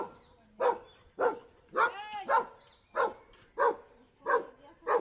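German Shepherd barking steadily and repeatedly, about ten barks at an even pace of roughly one and a half a second, at a golden retriever she has just spotted. About halfway through, a high whine rises and falls between the barks.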